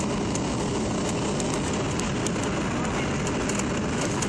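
Steady, deep rumble and rush of air inside the cabin of a Boeing 737-800/900 on final approach: its CFM56-7B jet engines and the airflow over the airframe.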